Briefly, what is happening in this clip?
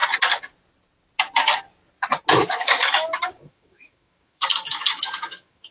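Typing on a computer keyboard: several short bursts of rapid key clicks with brief pauses between them.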